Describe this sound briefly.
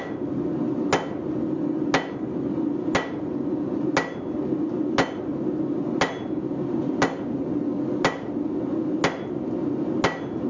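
Hand hammer striking a glowing hot steel block on an anvil.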